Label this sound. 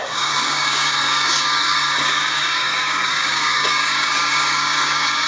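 grinder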